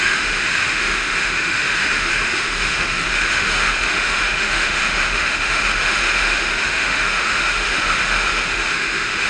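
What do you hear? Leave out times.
Steady wind rush and road noise on a motorcycle-mounted camera at cruising speed, with the Indian motorcycle's engine droning underneath.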